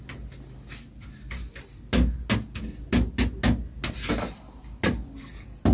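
Hand-held flour sieve being tapped and knocked to sift flour into a basin: a quick run of sharp knocks from about two seconds in, a brief hiss just after four seconds, and louder thumps near the end as the sieve is handled.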